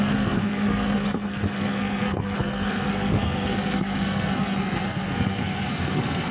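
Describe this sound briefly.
Bus engine and road noise heard from inside a moving passenger bus: a dense steady rumble with a low engine drone through most of it, and a few sharp knocks.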